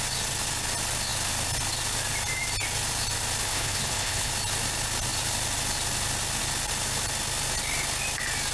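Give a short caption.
Room tone: a steady low hum and hiss, with a few faint, brief high chirps and a soft click or two.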